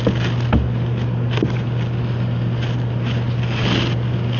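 Trading cards being handled and set down on sorted piles on a table, a few light clicks and taps in the first two seconds, over a steady low hum.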